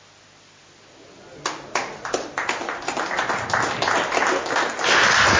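Audience clapping: a few scattered claps start about one and a half seconds in and swell into full applause around four and a half seconds in.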